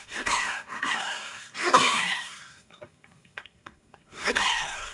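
A woman's wordless vocal sounds, moans, sighs and gasps that glide in pitch. There is a brief lull about three seconds in, then another short breathy sound near the end.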